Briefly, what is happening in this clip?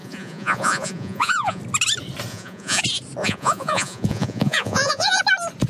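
Sped-up character voices: rapid, high-pitched chattering speech too fast to make out.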